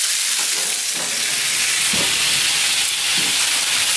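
Chicken breasts and sliced vegetables sizzling on a hot barbecue hotplate: a steady frying hiss.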